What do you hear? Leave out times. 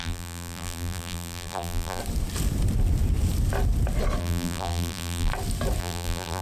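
Wooden spoon stirring and scraping frying onions, chilli and sliced cabanossi with tomato paste around a cast-iron Dutch oven, with the sizzle of the hot oil and clicks of the spoon against the iron. Wind rumbles on the microphone.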